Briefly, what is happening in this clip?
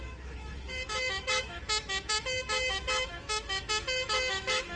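Bus telolet horns, multi-trumpet horns playing quick tunes of changing notes in short bursts, one run after another, over the low running of a bus engine.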